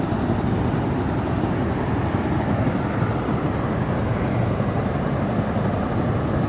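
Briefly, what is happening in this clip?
Water spilling over a long cascade wall and falling into a pool, a steady, unbroken splashing.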